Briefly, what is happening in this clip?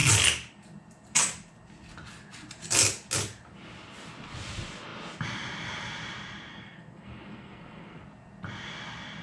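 Slow breathing through a UNIX 5100 full-face respirator mask fitted with P3 particulate filters: several long, hissing breaths drawn in and out through the filters and valves.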